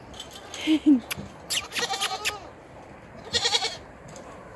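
Five-month-old goat kids bleating in several short calls, with a few sharp clicks around one and a half seconds in.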